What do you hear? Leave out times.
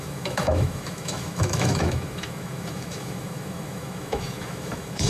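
A few scattered clicks and knocks over a low steady hum.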